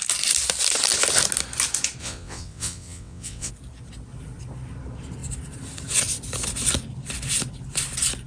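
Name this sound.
booster pack wrapper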